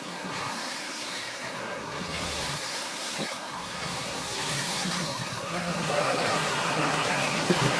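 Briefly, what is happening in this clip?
Outboard motor driving a RIB across choppy sea, with wind and rushing water.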